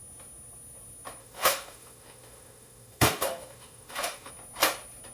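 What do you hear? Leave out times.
A toy gun firing.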